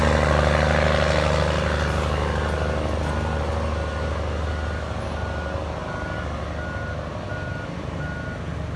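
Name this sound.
excavator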